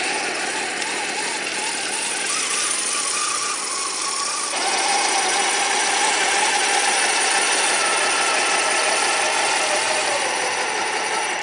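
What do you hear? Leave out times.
A custom 1/14-scale electric RC semi truck on six rubber tracks is driving. Its brushed motors and transmissions give a geared whine that wavers in pitch as the throttle changes, along with the rattle of the tracks.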